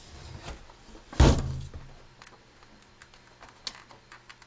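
A single dull thunk about one and a half seconds in, followed by a faint, steady low hum.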